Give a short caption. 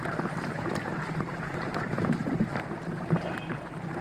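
Floodwater splashing and sloshing in a steady wash, with many small crackling splashes and a low steady hum underneath.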